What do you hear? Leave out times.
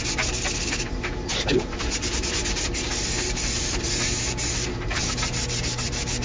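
Aerosol spray-paint can hissing as black paint is sprayed onto wood in long passes, with a few short breaks between passes.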